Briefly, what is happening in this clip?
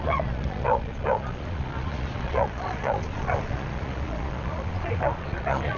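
A dog barking: about ten short barks in groups of two or three, over a steady low rumble.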